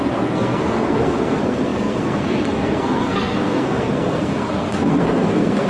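General murmur of voices and hall noise around a velodrome start line, steady throughout. About four and a half seconds in there is a sharp click, followed by a brief louder burst of voices.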